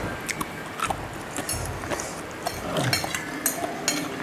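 Eating at a table: metal spoons clinking and scraping on ceramic plates, with quiet chewing. It comes as scattered light clicks, a few every second.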